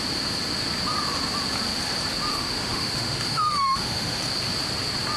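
A steady high insect drone, over which an animal gives four short whistle-like calls. The loudest call comes about three and a half seconds in and dips, then rises.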